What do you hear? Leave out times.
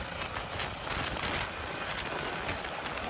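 Air ambulance helicopter lifting off and climbing: steady rotor and turbine noise with a thin high whine over it, and wind buffeting the microphone.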